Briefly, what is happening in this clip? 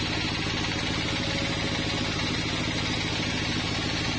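Sawmill band saw ripping a pine plank: a steady machine hum with the hiss of the blade cutting through the wood, unbroken throughout.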